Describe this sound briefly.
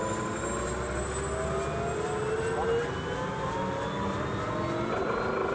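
Bell 204B Huey's Lycoming T53 turboshaft and main rotor spooling up after light-off, heard from inside the cockpit.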